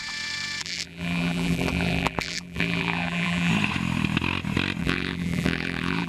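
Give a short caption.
Honda TRX250EX sport quad's single-cylinder four-stroke engine, fitted with a Wiseco piston, revving up and down as it is ridden hard, its pitch rising and falling with the throttle. The sound breaks off briefly several times.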